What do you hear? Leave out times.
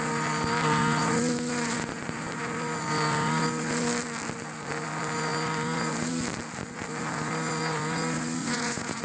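Backpack brush cutter's small petrol engine buzzing at high revs while its 2.2 mm nylon line cuts grass.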